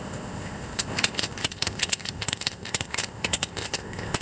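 Roof tie-down strap being pulled tight over a canoe: a quick, irregular run of clicks and rattles from the strap and buckle starts about a second in, over a steady low hum.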